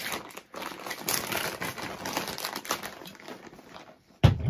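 Plastic packaging crinkling and rustling with irregular crackles as food is served, then one sharp thump about four and a half seconds in.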